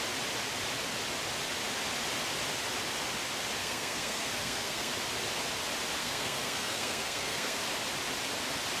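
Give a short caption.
Steady, even rush of water from Shiraito Falls: the many thin streams of the waterfall's wide curtain and the clear stream flowing from it over rocks.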